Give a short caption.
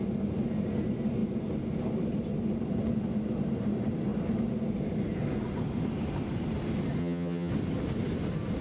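Steady cabin noise of a Boeing 737-800 taxiing, heard from inside the cabin: a low hum from its CFM56-7 engines at taxi power over the rumble of the wheels on the taxiway.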